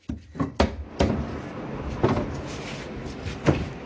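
Claw hammer driving nails into plywood stair formwork: three sharp blows within about the first second, then a couple of separate knocks on the board over a steady background noise.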